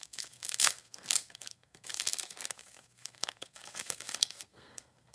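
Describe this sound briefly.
Panini NBA Hoops trading-card pack wrapper being torn open and crinkled in the hands.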